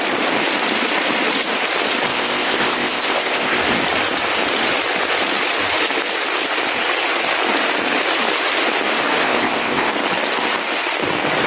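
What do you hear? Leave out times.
Heavy rain falling steadily, a dense, even patter.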